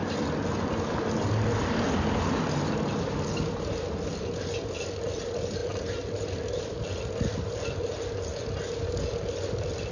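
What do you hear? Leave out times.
Riding a bicycle along a town street.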